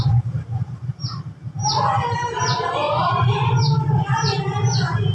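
A small bird chirping repeatedly: short, high, downward-sweeping chirps spaced irregularly, over faint background noise.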